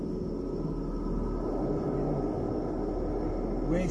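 A steady low rumble of background noise with a faint hum and no distinct events.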